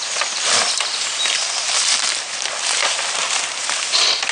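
Rustling and footsteps in leafy undergrowth, with scattered sharp clicks and knocks, as riders shift a dirt bike about by hand with no engine running.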